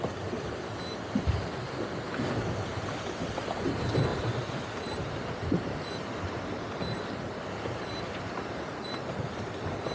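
Wind buffeting the microphone over the engine and water noise of a center-console boat moving slowly through choppy water, with a few low thumps. A faint short high beep repeats about once a second.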